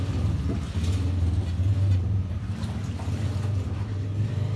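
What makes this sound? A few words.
motor vehicle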